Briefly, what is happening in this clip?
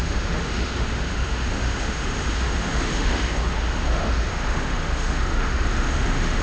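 Street ambience of buses and traffic: a steady low engine rumble with people talking in the background.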